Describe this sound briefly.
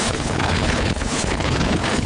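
Electric motors and propellers of an FPV hexacopter humming steadily, picked up by its onboard camera, with heavy wind buffeting the microphone.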